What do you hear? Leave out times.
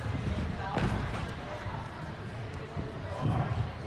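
Dull thuds of gymnasts' feet and landings on padded tumble tracks and mats.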